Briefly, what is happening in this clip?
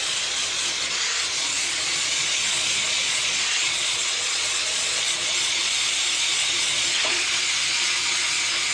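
Handheld electric scrubbing brush buzzing steadily as its bristles scrub cleaning paste into burn marks on a painted metal radiator.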